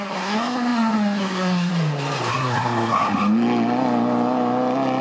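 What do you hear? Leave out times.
Hyundai i20 rally car's engine falling in pitch as it brakes and shifts down.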